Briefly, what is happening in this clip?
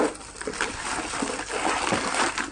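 Plastic packets of mothballs and paper cartons rummaged through and lifted out of a cardboard box.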